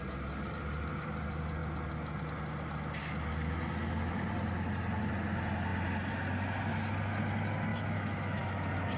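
Diesel freight locomotives running as they pass close by through a grade crossing, their engines growing louder as the lead units go by. A brief hiss about a third of the way in.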